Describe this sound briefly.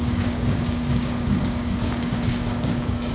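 Hoofbeats of a dressage horse trotting on indoor arena sand footing, soft irregular thuds that come and go as the horse circles, over a steady low hum.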